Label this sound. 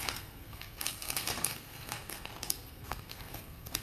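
plastic bag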